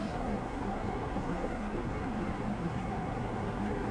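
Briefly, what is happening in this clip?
Steady low hum and even air noise inside a parked car's cabin with the car running.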